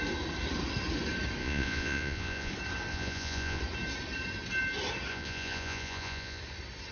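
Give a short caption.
Freight train of boxcars, covered hoppers and tank cars rolling past.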